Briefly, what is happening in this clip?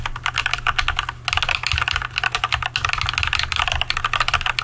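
Fast, continuous typing on an Archon AK87 mechanical keyboard fitted with Tealios V2 linear switches lubed with Christo129 and with Leopold keycaps: a dense, even run of key strokes.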